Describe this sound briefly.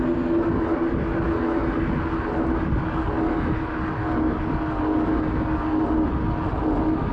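Wind rumbling on the microphone and the steady hum of a 29er hardtail mountain bike's knobby Schwalbe Nobby Nic tyres rolling along at speed.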